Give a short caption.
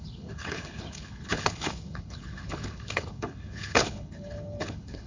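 Wire metal tongs clicking, scraping and knocking against small tin cans as one can is gripped, lifted, tipped and set down again, in scattered light clicks and knocks.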